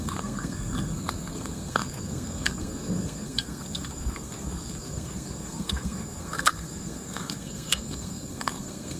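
Crisp, crunchy bites and chewing of a half-ripe guava close to the microphone, heard as irregular sharp crunches. A steady high insect drone runs underneath.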